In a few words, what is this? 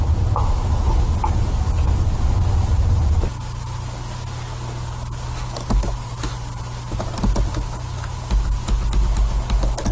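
computer keyboard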